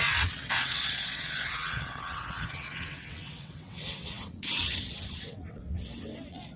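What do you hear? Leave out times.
Dirt bike engine revving hard in on-off bursts as the bike labours up a slick mud climb, with spectators' voices.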